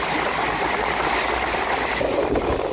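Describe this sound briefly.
Indian Railways express train running, heard from on board.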